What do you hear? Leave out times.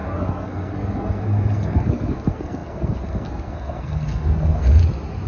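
Wind buffeting a handheld microphone outdoors.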